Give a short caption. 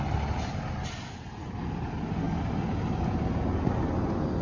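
A large brush and encampment fire burning with steady crackling, over the low running of a fire engine parked alongside.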